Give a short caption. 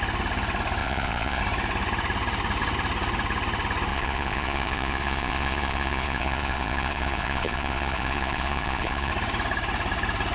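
Swaraj 735 FE tractor's three-cylinder diesel engine running steadily while the tractor, towing a loaded sand trolley, is stuck with its rear wheels dug into loose sand.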